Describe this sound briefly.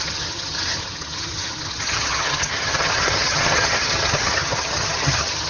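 Ground meat and vegetables sizzling in a nonstick frying pan while a spatula stirs them, scraping and knocking against the pan now and then.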